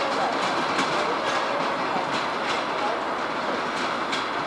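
Train wheels running along the track: a steady rumble of rolling stock with sharp, irregular clicks as the wheels pass over rail joints.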